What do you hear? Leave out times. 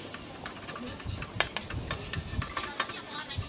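Metal scraper and spatula clicking and scraping against a flat steel griddle at irregular intervals as a pancake on it is pressed, cut and moved, with food sizzling underneath.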